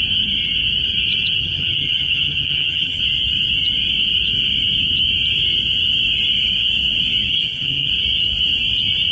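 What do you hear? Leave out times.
A frog chorus: a steady, high-pitched, unbroken drone of many calling frogs, with footsteps rustling through dry leaves underneath.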